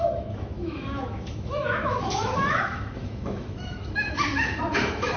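Several people talking over one another in indistinct conversation, with a few short clicks about four seconds in.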